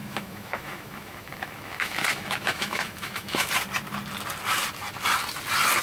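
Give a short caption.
A small cardboard box of incense sticks being opened by hand: scattered light clicks and short rustles of card and packaging.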